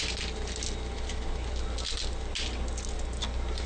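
Grated Parmesan being shaken out of a green Kraft plastic shaker canister over a fish fillet: a faint, irregular patter of short shakes and taps.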